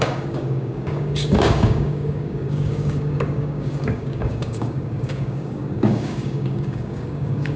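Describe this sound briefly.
Steady hum of refrigerated drink vending machines, broken by scattered knocks and clunks as a cardboard box is handled and the metal flap of the machine's pickup slot is pushed open.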